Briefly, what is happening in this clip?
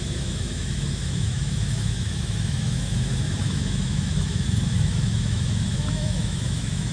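Steady outdoor ambience: a constant high insect drone with a low rumble beneath, unbroken and even throughout.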